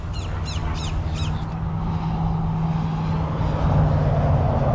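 Highway traffic runs steadily, with a low hum and a louder passing vehicle about four seconds in. Over it, in the first two seconds, a bird gives five quick falling calls.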